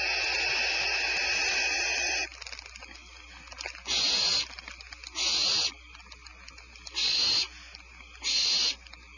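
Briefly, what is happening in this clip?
Barn owls hissing.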